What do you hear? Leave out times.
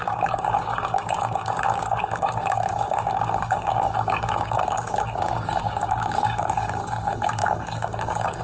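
Mainstays single-serve coffee maker brewing a K-cup: coffee trickles and splashes into a mug.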